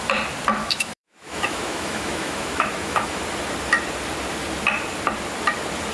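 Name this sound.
knocks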